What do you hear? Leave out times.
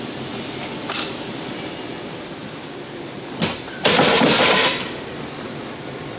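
Hand-operated railway switch being thrown.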